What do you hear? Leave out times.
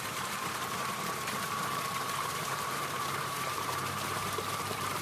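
3D-printed RC snow blower, its electric motor driving the impeller through a gearbox of printed ABS gears, running flat out in a tub of water and throwing a jet of water out of the chute: a steady whine that rises slowly in pitch, over the hiss and splash of the spray.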